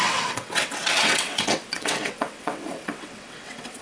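Hands shifting a floodlight lamp and setting a graphics card down on a desk: a short scrape, then a quick run of clicks and knocks over the first three seconds or so, dying away near the end.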